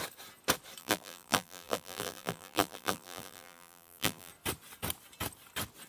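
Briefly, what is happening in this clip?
Spade blade chopping repeatedly into hard, dry soil.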